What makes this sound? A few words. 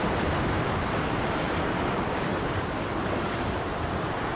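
surf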